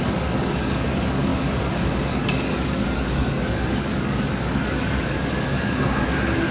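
Hyundai WIA KBN-135 CNC horizontal boring mill running with a steady mechanical hum. A faint whine rises in pitch about halfway through, and there is a single sharp click about two and a half seconds in.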